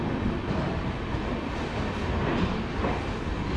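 Passenger train rolling slowly into the station, heard from on board: a steady, loud rumble of the moving coaches.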